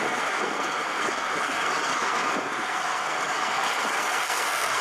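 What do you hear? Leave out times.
Tractor diesel engine running steadily at idle, over a steady wash of noise.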